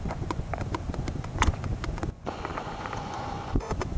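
Golden retriever eating dry kibble from a stainless steel bowl: irregular crunches and clicks of kibble against the metal, with a brief pause about halfway through.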